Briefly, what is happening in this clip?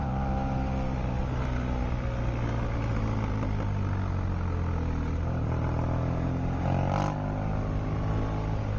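BMW R1200 GS Adventure's boxer-twin engine pulling under way.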